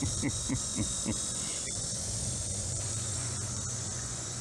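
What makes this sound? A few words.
outdoor ambience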